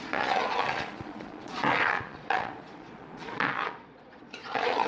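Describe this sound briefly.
Metal spoon stirring wet soaked rice, sesame and lentils through hot jaggery syrup in an aluminium pressure-cooker pot: repeated gritty scraping strokes against the pot's sides and bottom.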